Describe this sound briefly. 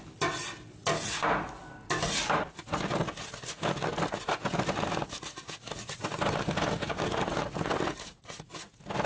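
Two metal spatulas chopping and scraping popcorn into cream base on a steel rolled-ice-cream cold plate: quick, irregular taps and scrapes of metal on metal.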